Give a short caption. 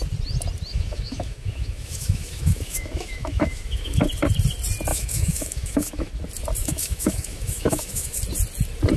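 Rustling and small clicks of a nylon fishing net being handled as the catch is picked out of it, over a low rumble, with a few faint high chirps from birds.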